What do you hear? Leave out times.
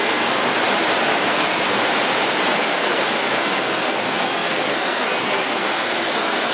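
Intense downpour of rain.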